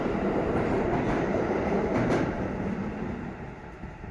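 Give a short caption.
Kawasaki R160B subway train with Siemens propulsion pulling out of the station.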